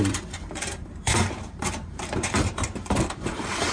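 Metal tin lunch box being opened: one sharp clack about a second in, the loudest sound, then a string of lighter clicks and rustles as the tin and a cardboard-boxed figure inside are handled.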